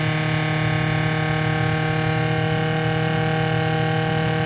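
Bolt Buster handheld flameless induction heater running, a steady electric hum, as its coil heats a seized nut toward red hot.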